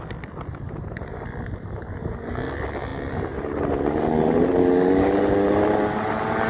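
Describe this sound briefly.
Dirt bike engine heard from a camera mounted on the bike, its pitch rising and falling over and over as the rider opens and closes the throttle around an ice race track.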